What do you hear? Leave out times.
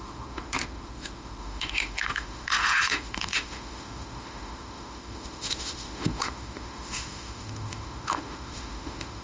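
Small plastic cosmetic containers being handled, clicked open and shut, with scraping and tapping as their contents are dug out: scattered sharp clicks.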